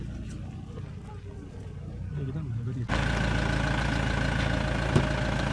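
Van engine idling steadily, cutting in abruptly about two and a half seconds in, with one short knock near the end.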